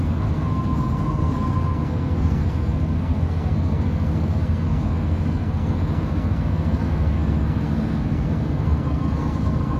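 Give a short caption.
Scania N94UB Omnicity single-deck bus under way, heard from inside the passenger saloon: a steady low diesel engine and road rumble.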